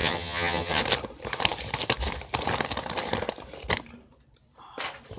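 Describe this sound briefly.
Plastic Takis chip bag crinkling as it is handled close to the microphone.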